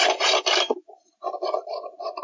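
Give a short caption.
Globe light bulbs being twisted out of a vanity light bar's sockets by a hand wrapped in a cloth: irregular, short rubbing and scraping of cloth and glass, with the bulb bases grating in their sockets.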